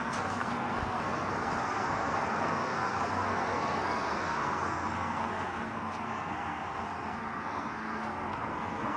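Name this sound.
longboard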